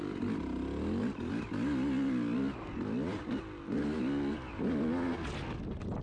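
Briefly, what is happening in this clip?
Yamaha YZ250 single-cylinder two-stroke dirt bike engine revving hard under the rider, its pitch climbing and dropping with each throttle burst and gear change.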